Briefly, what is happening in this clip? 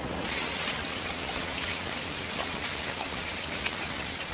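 Shallow stream water running over rocks, a steady rushing sound with a few faint clicks.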